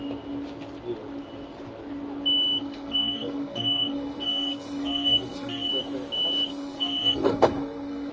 Soundscapes > Urban
Old recording, made probably with phone, during my 2015 January work commute. Part 7: Tricity Train Ride This is the whole ride recording. You can hear the train, commuters chatter and other noises.